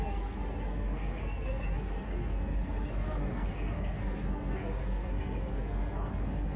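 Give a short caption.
Interior running noise of a Siemens C651 metro train as it slows into a station: a steady low rumble with a faint motor hum, under background passenger voices.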